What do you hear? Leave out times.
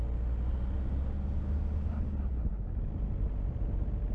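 Car driving on a gravel road at moderate speed.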